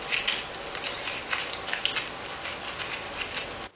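Scissors snipping small tabs into the rim of a glitter-foam half-sphere: faint, irregular short snips that stop abruptly near the end.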